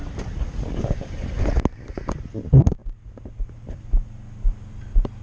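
Clatter of a person climbing out of a pickup truck, with a heavy thump about two seconds in as the door is shut. Then footsteps about two a second over a steady low hum.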